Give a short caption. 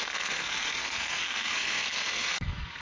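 Battery-powered motorized olive rake (an olive harvester) running, its vibrating tines rattling continuously as they shake olives from the branches.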